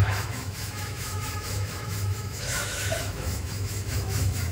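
Wooden rolling pin rolling out paneer-stuffed paratha dough on a stone counter: a faint, soft rubbing back and forth, over a low steady hum.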